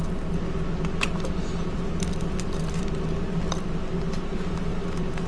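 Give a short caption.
A hand crushing and squeezing reformed gym chalk blocks into powder. Soft crumbling with scattered crackles and crunches, over a steady low hum.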